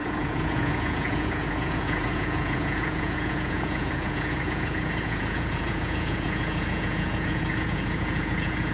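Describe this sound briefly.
Tractor engine idling steadily, a constant even hum.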